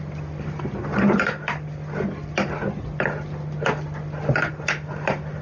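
Metal spoon scraping and clinking against a ceramic plate while stirring a moist bulgur mixture, with about eight sharp clinks at irregular intervals.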